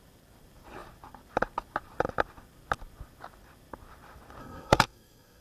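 Footsteps crunching on dry leaf litter and twigs: a few irregular crackles and snaps, the sharpest about four and a half seconds in.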